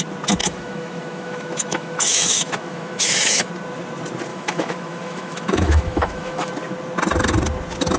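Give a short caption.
Hand-tool work on a steel plate at a workbench: a few short scraping strokes on the metal and scattered knocks of tools against the plate and bench.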